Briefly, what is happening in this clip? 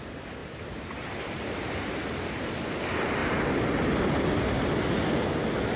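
Ocean surf breaking and washing up the sand, swelling louder and easing off with each wave, with some wind on the microphone.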